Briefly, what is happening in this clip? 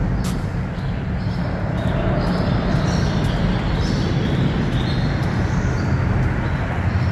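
Outdoor ambience on a walk: a steady low rumble.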